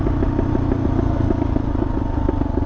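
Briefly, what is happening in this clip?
Kawasaki KLR650's single-cylinder four-stroke engine running at low revs as the bike rolls along a gravel road.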